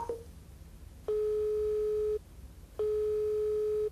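Smartphone on speaker ringing out on an outgoing call: two long beeps of the ringback tone, each a steady single-pitch tone lasting about a second, a little over half a second apart. It is the signal that the other phone is ringing and has not yet been answered. A couple of faint short blips come just at the start.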